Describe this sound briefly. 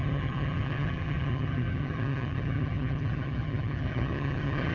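2019 Suzuki King Quad 750 ATV's single-cylinder engine running under way on a dirt trail, its pitch rising and falling with the throttle.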